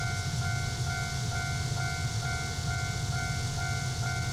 新中北路249巷18號, Zhongli Dist., Taoyuan City - Railway level crossing
Railway level crossing, Next to the tracks, Cicada cry, Traffic sound, The train runs through
Zoom H6 +Rode NT4